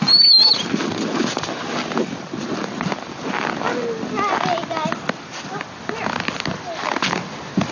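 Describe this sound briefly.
A few short, high-pitched squeaks from six-week-old German shorthaired pointer puppies.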